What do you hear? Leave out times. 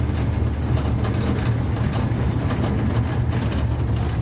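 Pickup-truck taxi (songthaew) driving along a road, heard from its open-sided rear passenger bed: a steady low engine hum under constant road and wind noise.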